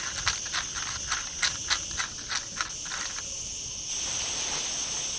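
A necklace shaken so that its cluster of hard pendant beads rattles in a quick, irregular run of clicks, which stops about three and a half seconds in. A faint steady hiss follows.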